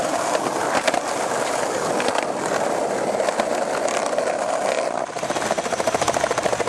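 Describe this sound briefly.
Skateboard wheels rolling over rough pavement: a loud, steady rumble broken by scattered sharp clicks.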